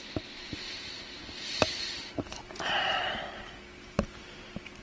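Handling noise from a bare laptop motherboard and plastic chassis being picked up and moved: scattered light clicks and taps, the sharpest near two seconds in and again about four seconds in, with two short rustling noises in the middle.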